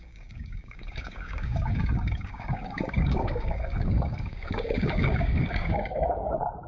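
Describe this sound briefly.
Underwater sound picked up by a diver's camera.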